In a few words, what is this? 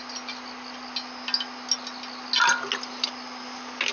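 knocks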